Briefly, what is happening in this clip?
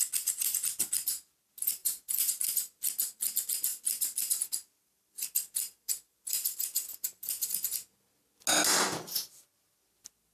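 Straight grooming scissors snipping a schnauzer's coat along the skirt and leg, in quick runs of crisp snips with short pauses between them.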